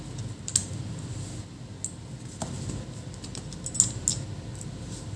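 Light clicks and taps of metal tweezers and fingers on a laptop's plastic and metal internal parts during disassembly, with a few sharper clicks, the loudest about four seconds in. A steady low hum runs underneath.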